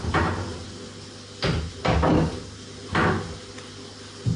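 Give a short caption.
A series of knocks and clunks of household items being handled and set down on a kitchen countertop, about six in all.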